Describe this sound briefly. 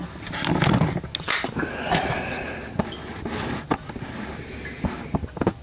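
Scattered sharp clicks and light knocks of handling.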